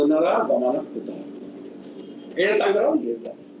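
A man's voice speaking in two short phrases, with a pause of about a second and a half between them.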